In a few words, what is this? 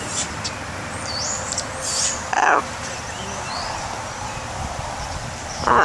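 macaw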